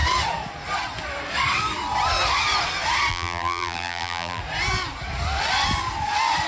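Several FPV racing drones' motors whining, their pitch sweeping rapidly up and down and overlapping as the pilots work the throttle.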